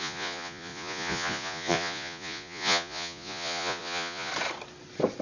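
A cardboard game box being opened and handled: rustling and crinkling of the cardboard flap and paper, with a few short, sharper handling noises.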